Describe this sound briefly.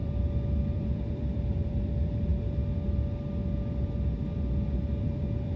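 Steady cabin roar inside an Embraer E175 on approach with its flaps extended: a deep rush of airflow and the twin GE CF34 turbofans, with a constant mid-pitched tone running over it.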